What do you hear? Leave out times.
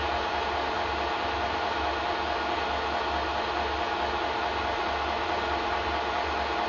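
Steady mechanical whir and hum of a film projector running, with a fast, even flutter underneath and no change in level.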